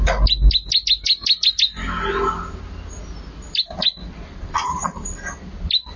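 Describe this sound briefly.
Ciblek (prinia) singing.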